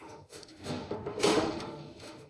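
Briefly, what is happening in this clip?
Scraping, clicking and knocking as wire terminals are pulled off an air conditioner outdoor unit's run capacitor and the capacitor is worked loose in its sheet-metal electrical box. A series of short handling noises with gaps between them.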